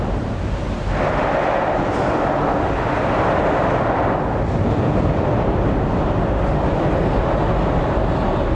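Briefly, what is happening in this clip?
Steady, loud rumbling rush of a cruise boat under way on a canal.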